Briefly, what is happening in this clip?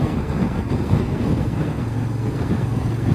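Honda XL750 Transalp's parallel-twin engine running steadily at cruising speed, about 50 mph, with road and wind noise.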